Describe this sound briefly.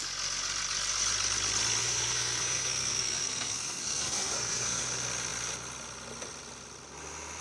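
1984 Iveco Z220 truck's six-cylinder diesel engine pulling away close by. Its note climbs and drops back several times as it works up through the gears.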